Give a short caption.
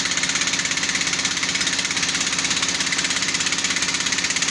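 Engines of a water-well drilling rig and its engine-driven mud pump running steadily while drilling, with a rapid, even beat.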